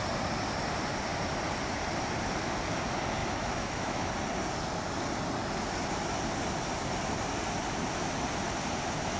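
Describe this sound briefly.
Muddy floodwater pouring down a concrete weir face in a steady, loud, unbroken rush, the river swollen by heavy rain.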